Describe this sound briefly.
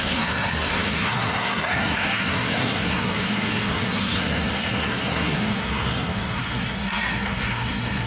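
Diesel engine of a Doosan wheeled excavator running steadily, with loose shale and slate crackling and clattering as rock is worked at the face.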